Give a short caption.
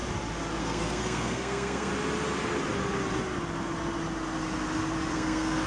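Caterpillar TL943 telehandler's diesel engine running as the machine drives and turns, its pitch rising and falling several times with the throttle.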